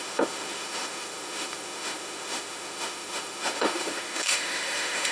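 Fountain pen's hard medium nib scratching over paper in short writing strokes, with a few sharp clicks, the loudest about four and a half seconds in.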